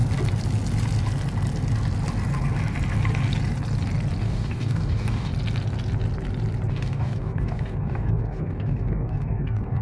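Salmon fillets sizzling in butter in a frying pan, a fizzing hiss that fades away about seven and a half seconds in. A steady low hum runs underneath.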